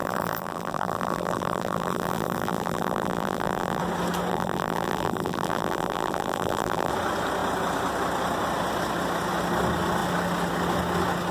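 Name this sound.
truck engine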